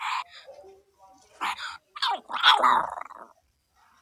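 Week-old puppies whimpering: a few short squeaks, then a longer, louder whine with bending pitch about two to three seconds in.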